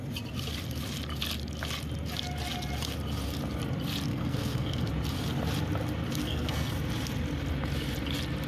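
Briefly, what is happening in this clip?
Hands squishing and squeezing shredded cabbage through wet besan batter in a steel bowl, a run of quick wet squelches with fingers knocking and scraping on the bowl, over a low steady hum.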